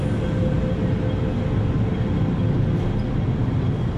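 MTR M-Train electric multiple unit standing at the platform behind the screen doors, with a steady low rumble and an even hum from its equipment. The pitch does not rise or fall.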